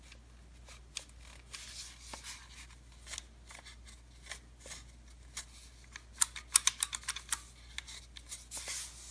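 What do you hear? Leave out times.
Handling noise: a plastic butane air lighter turned over and rubbed in the hands.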